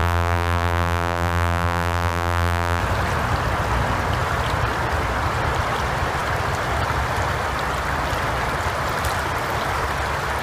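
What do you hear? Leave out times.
Steady rush of a creek's flowing water around rocks, with a low rumble underneath.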